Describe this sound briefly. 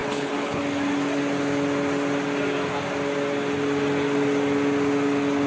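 Steady electric ventilation fan running: an even rushing hiss with a constant hum.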